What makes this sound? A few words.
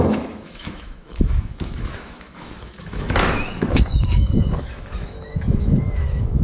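door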